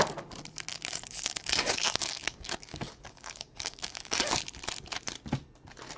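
Foil wrappers of Topps Finest baseball card packs crinkling and tearing as they are ripped open by hand, with many sharp crackles.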